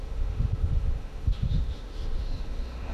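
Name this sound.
wind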